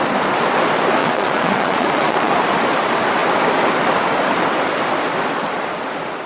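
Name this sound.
stream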